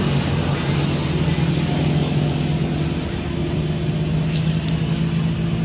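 A steady low engine hum holding one pitch, with a constant high hiss above it.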